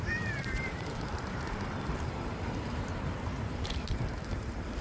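Steady low rumble of a moving bicycle, with wind on the microphone and tyre noise on the road. A brief wavering whistle comes about half a second in, and there are a couple of sharp clicks about four seconds in.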